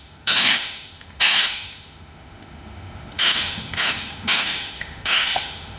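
Aerosol can of rubberized spray sealant spraying in about six short bursts, each a sharp hiss that tails off, with a pause of about two seconds in the middle.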